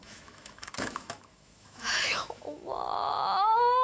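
A person's voice: a short hissing breath about two seconds in, then a long, drawn-out, wavering moan in a high voice that rises and grows louder toward the end.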